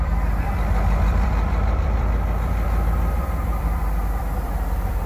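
EMD GL18B locomotive's V8 645 diesel engine running with a steady low drone, under the hiss of heavy rain.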